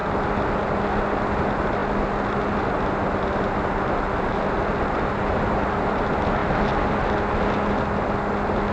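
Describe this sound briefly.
Steady hum of a flying wing's motor and propeller, picked up by the action camera on board, under heavy rushing wind noise on the microphone.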